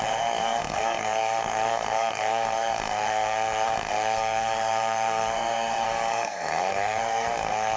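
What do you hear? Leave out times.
Stihl 070 two-stroke chainsaw running under load as it cuts into the trunk of a standing tree. Its pitch wavers up and down as the chain bites.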